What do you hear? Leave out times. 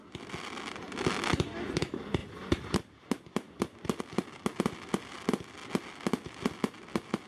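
Fireworks display: aerial shells bursting overhead, dozens of sharp bangs in quick succession, with several short spells of dense crackle.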